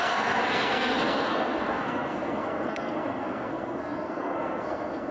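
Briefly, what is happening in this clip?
Model jet's turbine engine whining as it flies past overhead.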